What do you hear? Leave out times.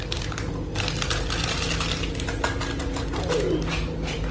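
Plastic sachets of powdered stock crinkling and crackling in quick, irregular ticks as they are squeezed and shaken empty over a pot.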